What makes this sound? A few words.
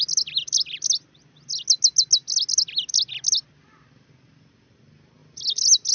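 canary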